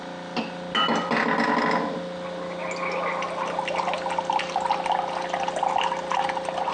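Keurig single-cup brewer dispensing hot apple cider from a pod into a glass mug. A short click comes first, then the machine starts about a second in and hums steadily while the cider streams and splashes into the glass. The pour gets louder near the end as the mug fills.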